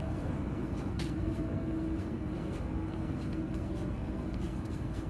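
Steady low outdoor rumble with a faint steady hum running through it.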